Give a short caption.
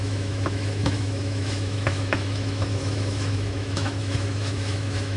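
Wooden spoon stirring minced pork lungs and onions sautéing in a nonstick wok: a soft sizzle with scraping, and a few sharp taps of the spoon against the pan. A steady low hum runs underneath.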